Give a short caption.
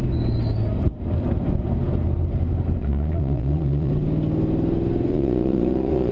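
Race car's V8 engine heard from inside the cabin during a hot lap at speed, its pitch rising under acceleration and falling off under braking in long sweeps. There are three brief dips in level.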